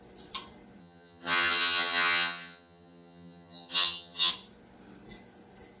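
Rustle of a paper envelope as dry onion soup mix is scooped out of it with a metal spoon, lasting about a second. Then two sharp clicks and a few faint ticks as the spoon sprinkles and spreads the mix on the roast in the crock pot.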